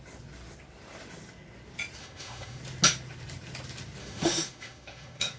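Metal spoons clinking against serving bowls and plates as food is dished out: a few separate sharp clinks, the loudest about two and a half seconds in.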